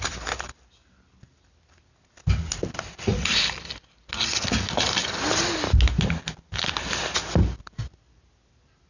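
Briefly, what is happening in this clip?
Bedding rustling and crinkling right against the phone's microphone, on and off in irregular bursts.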